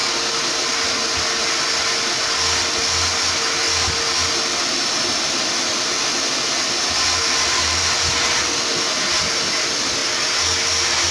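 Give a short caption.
A canister vacuum cleaner: a few knocks and clicks as it is handled.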